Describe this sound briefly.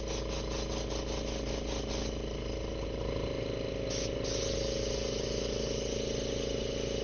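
Airbrush air compressor starts up and runs with a steady hum while the airbrush hisses air in rapid short spurts.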